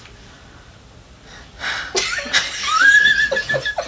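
Women laughing, beginning about two seconds in after a quiet pause, with a high squeal that rises and holds briefly near the end.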